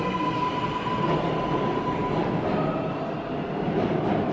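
R188 subway train leaving the station, its cars rumbling over the rails with a steady high whine that fades out about halfway through. A few sharp clicks come near the end.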